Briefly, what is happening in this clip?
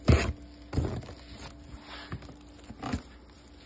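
Clear packing tape being cut and ripped off a corrugated cardboard box, and the box being pulled open and pressed flat: irregular scraping, tearing and rustling of tape and cardboard, with a faint steady hum underneath.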